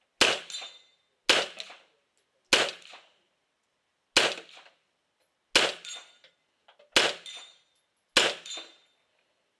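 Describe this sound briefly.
Rifle fired close to the microphone in a string of about twenty single shots.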